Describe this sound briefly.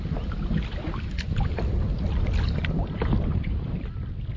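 Choppy water lapping and splashing against a kayak's hull, in many small, sharp splashes.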